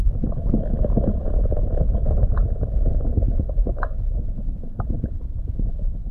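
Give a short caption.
Flowing creek water heard through an underwater camera: a steady, muffled, low rush of current with a few faint clicks scattered through it.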